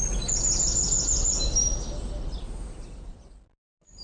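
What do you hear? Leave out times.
A short birdsong recording playing on a loop.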